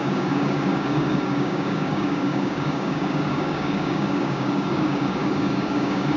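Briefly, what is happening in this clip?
A steady low mechanical hum.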